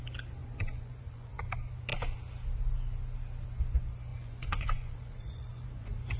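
Computer keyboard being typed on: irregular key clicks, some in quick little clusters, over a steady low hum.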